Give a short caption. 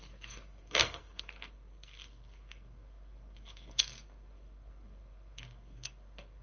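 Small plastic LEGO bricks clicking and tapping as they are pressed together and handled on a tabletop: scattered sharp clicks at an irregular pace.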